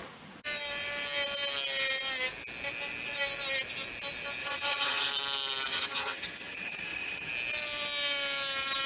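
Small corded rotary tool running at high speed with a cutting bit biting into a hard black plastic panel: a steady high whine over a rasping grind. It starts suddenly about a second in and eases off briefly past the middle before cutting hard again.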